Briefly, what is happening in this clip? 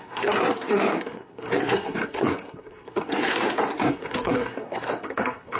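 Light plastic toy pots, pans and utensils clattering and rattling as they are handled. Later comes a plastic hand-crank egg beater whirring in several bouts, its beaters churning water in a toy saucepan.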